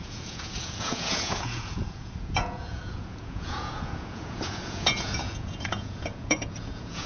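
Scattered light metallic clinks and knocks with handling noise, some strokes ringing briefly.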